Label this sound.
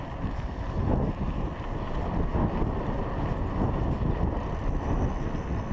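wind noise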